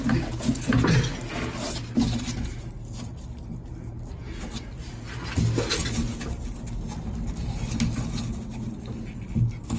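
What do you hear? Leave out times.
Scattered clicks, knocks and rubbing as a gloved hand squeezes and works the plastic quick-release connector off a car's inline fuel filter pipe.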